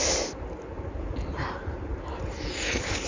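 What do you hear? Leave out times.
Close-miked eating.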